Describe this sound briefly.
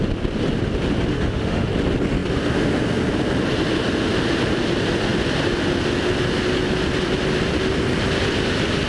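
Race car engine running at speed on track, under heavy steady wind and road noise, its faint engine note sliding slowly down and up with the throttle.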